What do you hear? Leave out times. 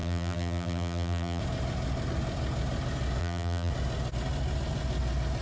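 Pickup truck engine running while it tows a trailer, heard as a string of short clips that cut abruptly from one to the next. Each clip holds a steady low engine drone.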